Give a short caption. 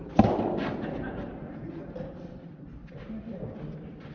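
Soft tennis rally.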